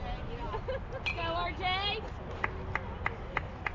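A few calling-out voices, then five or six even hand claps, about three a second, near the end.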